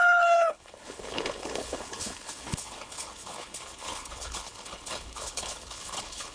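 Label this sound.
rooster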